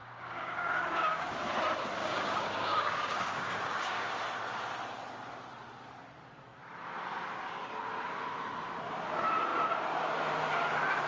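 Camouflaged Land Rover Freelander prototype driving past at speed on a race track, its engine running hard and its tyres loud through the corners. The sound swells about half a second in, fades around the middle, then builds again as a second pass comes through.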